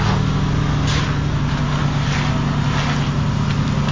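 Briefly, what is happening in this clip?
A motor vehicle or machine engine running steadily.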